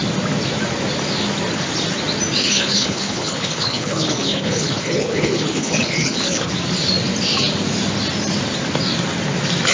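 Garden ambience: small birds chirping now and then over a steady low background hum, with a single sharp click about nine and a half seconds in.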